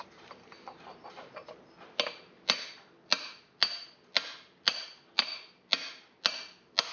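Hammer tapping a steel socket to drive a bearing's inner race into the mulcher's bearing housing. After a few soft clicks, light, evenly spaced taps begin about two seconds in, roughly two a second, each with a short metallic ring.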